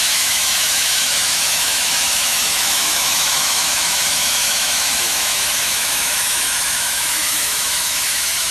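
Norfolk & Western 611, a class J 4-8-4 steam locomotive, venting steam in a loud, steady hiss with a low rumble underneath, easing off slightly near the end.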